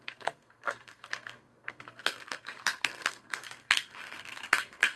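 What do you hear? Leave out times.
Stiff plastic toy packaging crinkling and crackling as it is handled and pulled apart by hand to free a figure, in irregular bursts of small clicks and snaps.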